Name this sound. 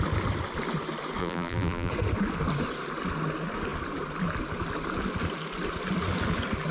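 stream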